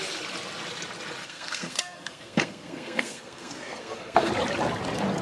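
Water poured from a steel bucket into a large pot of simmering vegetable masala, with a couple of sharp metallic clanks from the bucket about one and a half seconds in. From about four seconds in, a louder steady noise from the pot.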